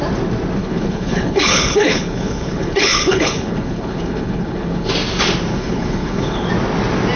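Steady low hum inside the carriage of an SL X10 commuter train standing at a platform. A passenger coughs twice, in quick double bursts, about one and a half and three seconds in.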